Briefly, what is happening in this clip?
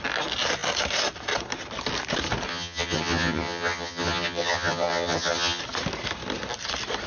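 Cardboard collection box being opened by hand: the top flap pulled open and a cardboard insert slid out, with irregular rustling, scraping and crinkling.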